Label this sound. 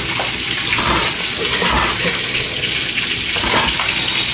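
frying meat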